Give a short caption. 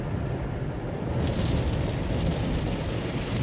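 Automatic tunnel car wash heard from inside a van's cabin: water spray and wash equipment beating on the body and windshield over a steady low rumble.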